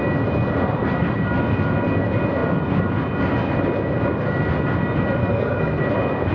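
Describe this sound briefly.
A train running close by: a loud, steady rumble with several steady high-pitched tones over it.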